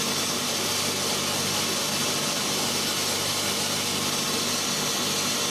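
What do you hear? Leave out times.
Sandblaster running continuously, a steady hiss of air and abrasive grit blasting into York stone, with a steady low machine hum beneath it.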